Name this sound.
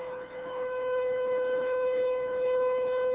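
siren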